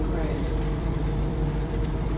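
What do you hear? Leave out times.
Inside a Volvo B5LH hybrid double-decker bus on the move: a steady low drone from the drive and road, with a whine that glides up and down in pitch several times, and occasional rattles and clicks from the interior.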